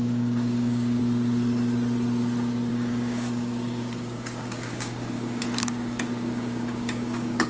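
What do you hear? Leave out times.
Marx 333 toy steam locomotive and passenger cars running on O-gauge tinplate track: a steady electric hum with scattered clicks of wheels over rail joints and switches.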